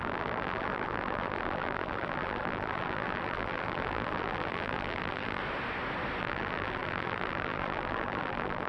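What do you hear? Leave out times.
Freewing F-86 Sabre RC jet heard from its own onboard camera in flight: a loud, steady rush of airflow and electric ducted fan.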